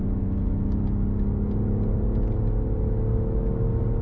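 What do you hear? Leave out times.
BMW 340d's 3.0-litre twin-turbo straight-six diesel accelerating hard, heard from inside the cabin.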